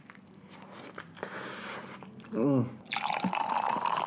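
Close-miked chewing of crunchy fast food with soft bites. A little after halfway, clear soda is poured into a tall glass of ice, hissing and fizzing with a pouring tone near the end.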